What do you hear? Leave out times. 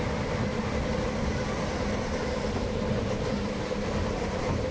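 Passenger train of open cars running over a trestle: a steady rolling rumble with a constant squeal-like tone from the wheels.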